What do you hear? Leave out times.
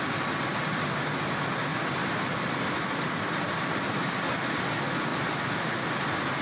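Steady cabin drone of a Piper Seneca's twin piston engines and propellers in flight, heard from inside the cockpit, with a faint steady high tone running through it.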